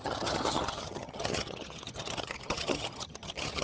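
Plastic packaging bag crinkling and rustling as it is handled, an irregular crackle of many small clicks.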